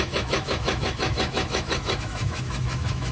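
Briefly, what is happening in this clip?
Mechanical power hammer forging a red-hot carbon-steel knife blank.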